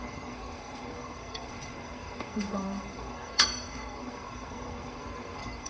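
A single sharp clink of a metal fork against a plate a little past halfway, with a couple of fainter taps before it, over quiet kitchen room tone. A short hum of a voice comes just before the clink.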